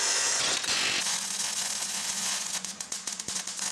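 Abrasive disc cutting a metal tube: a loud, hissing cut for about a second. Then a steady low hum with a run of sharp mechanical clicks that come faster and closer together near the end.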